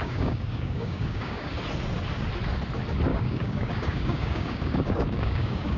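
Wind buffeting the microphone of an action camera carried by a skier going downhill, a steady rumbling rush, with the skis scraping over packed, groomed snow underneath.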